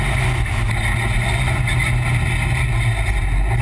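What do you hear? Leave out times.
Polaris RZR side-by-side's engine running hard under racing load, heard from inside the open cab, its pitch rising and falling with the throttle.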